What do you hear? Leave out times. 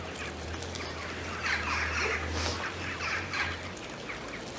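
Bird calls.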